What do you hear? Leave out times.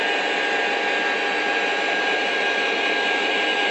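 Model train running on the layout out of sight: a steady whir of its electric motors and wheels on the rails.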